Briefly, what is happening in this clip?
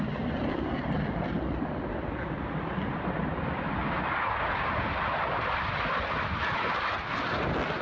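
Eurofighter Typhoon fighter jet's engines running loudly as it flies past, a continuous jet noise that swells and eases as it passes.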